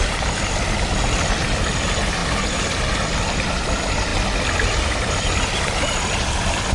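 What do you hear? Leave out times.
Stream water running faintly and steadily.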